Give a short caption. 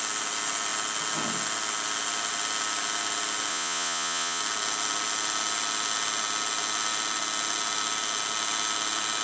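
Bridgeport milling machine running steadily, its cutter taking a very light cut that shaves about five thousandths off the side face of a connecting rod as the rotary table turns the rod. It makes an even, multi-toned whine.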